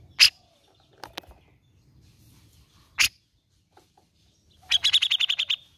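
A caged cucak jenggot (grey-cheeked bulbul) calling: a few sharp, short single notes, then a rapid chattering run of about a dozen notes, the loudest part, near the end.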